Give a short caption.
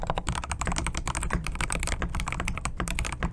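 Continuous fast typing on a Yunzii KC84 mechanical keyboard fitted with lubed Ajazz Peach switches, stock keycaps, band-aid-modded stock stabilisers and foam in the case: a dense, unbroken stream of keystrokes.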